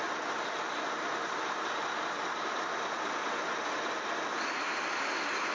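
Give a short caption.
Volvo Penta D13 marine diesel of an IPS1200 drive running steadily, heard loud inside the engine room.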